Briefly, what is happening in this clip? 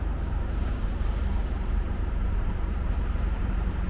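Street ambience: a steady low rumble of vehicle engines and road traffic, with wind on the microphone.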